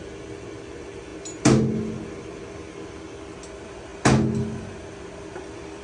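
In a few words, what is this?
clunk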